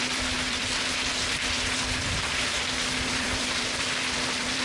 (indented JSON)
{
  "title": "wülfrath, abbaugelände fa rheinkalk, kieseltranspo - wülfrath, abbaugelände fa rheinkalk, kieseltransport",
  "date": "2008-06-24 22:38:00",
  "description": "früjahr 07 nachmittags kieseltransport auf transportband in europas grösstem kalkabbaugebiet - hier direkt - monoaufnahme\nproject: :resonanzen - neandereland soundmap nrw - sound in public spaces - in & outdoor nearfield recordings",
  "latitude": "51.30",
  "longitude": "7.01",
  "altitude": "168",
  "timezone": "Europe/Berlin"
}